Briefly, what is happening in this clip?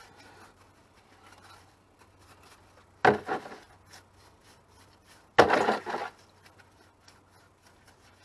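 A small brush scrubbing a greasy metal tube in a bowl of wash liquid, in rapid rubbing strokes that come in spells.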